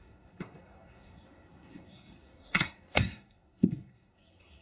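Sharp metal clacks as valve-train parts (springs, retainers and a tube-type spring tool) are handled on an aluminium K24A cylinder head. There is a small click early and three loud clacks in quick succession past the middle.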